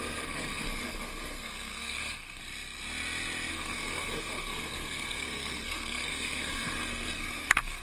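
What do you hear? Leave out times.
Hammerhead 250cc go-kart engine running hard while the kart drifts on gravel.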